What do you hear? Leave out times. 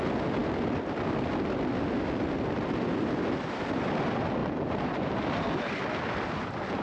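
Strong wind buffeting the microphone: a loud, unbroken rushing noise.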